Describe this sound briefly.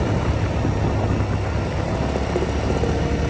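KTM 1190 Adventure's V-twin engine running as the motorcycle rides along a dirt road, over a steady rush of wind noise.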